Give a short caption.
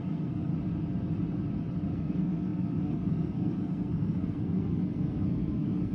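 Philips HD9255 air fryer running with a steady fan whir and hum.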